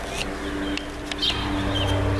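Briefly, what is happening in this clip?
Birds singing and chirping.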